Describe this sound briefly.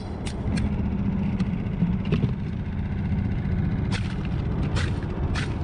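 Barnacles being scraped and knocked off a concrete bridge pylon.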